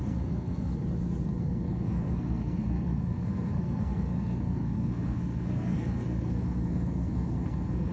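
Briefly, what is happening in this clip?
Boat engine running at a steady speed, a low drone, with water washing along the hull.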